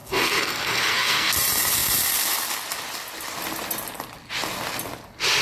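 Rustling and rattling of a plastic bird-food container being handled, with a louder hissing rush about one and a half seconds in and another near the end.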